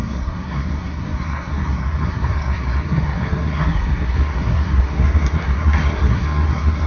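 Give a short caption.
A rubber-tyred automated guideway train (Busan Metro Line 4 people mover) running on its concrete guideway, heard from inside the car: a steady low rumble of tyres and running gear.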